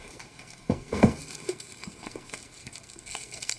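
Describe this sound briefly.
Small clear plastic bag crinkling and rustling as it is handled and opened, with scattered sharp crackles.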